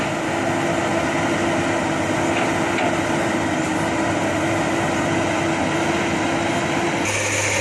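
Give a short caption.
Komatsu PC200 hydraulic excavator's diesel engine running steadily while it digs and loads soil, with a few sharp knocks from the work.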